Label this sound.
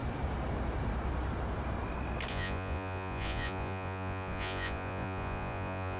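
camera shutter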